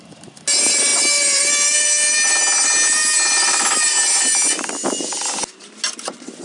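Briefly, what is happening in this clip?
Rubber mallet tapping a large ceramic wall tile into its adhesive bed, with scraping and rubbing as the tile is worked into place.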